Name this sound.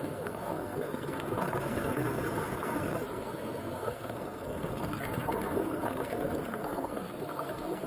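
scuba bubbles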